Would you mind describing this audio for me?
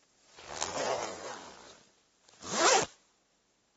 Sound effects > Objects / House appliances
The sound of a zipper lock. Recorded on Tascam Portacapture X8. Please write in the comments where you plan to use this sound. Don't forget to put five stars in the rating.